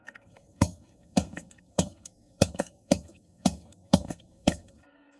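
Eight sharp clicks, evenly spaced about two a second, stopping about a second before the end.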